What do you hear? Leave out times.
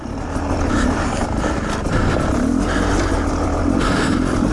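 Beta 300 RR two-stroke dirt bike engine running at low, varying revs as it lugs over rocks.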